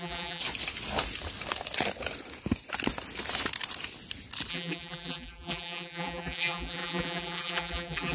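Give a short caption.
Crunching and rustling of someone walking over frost-stiff grass and pushing through dry brush stems, an uneven run of small crackles.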